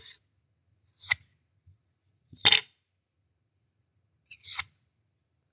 Sound effects > Objects / House appliances
KITCH Cinematis CutlerySpoonWood PickUpPutDown DeskCeramic Normal 02 Freebie
A wooden spoon hits the ceramic tile. This is one of several freebie sounds from my Random Foley | Vol. 3 | Cutlery pack. This new release is all about authentic cutlery sounds - clinks and taps on porcelain, wood, and ceramic.
Cutlery, effects, Foley, Freebie, handling, PostProduction, recording, Sound, spoon, wood